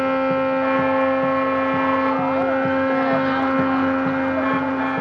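A loud, steady hum made of one low tone with many even overtones, over a faint low pulse repeating a few times a second.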